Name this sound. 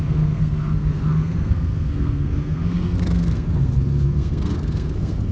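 cat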